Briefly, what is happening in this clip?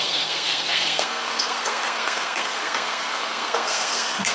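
Julienned radish and carrot being tossed by hand with wet chili seasoning for kimchi in a steel bowl and scooped into a plastic container: a steady wet, crackling rustle.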